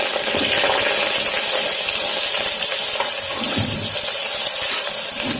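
Hot oil sizzling steadily in an aluminium pressure cooker as sliced onions and curry leaves are tipped in from a steel plate and stirred, with a few light metal clinks.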